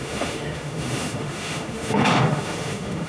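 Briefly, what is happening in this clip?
Egg-dipped bread slices frying in a pan, with metal tongs clicking against the pan.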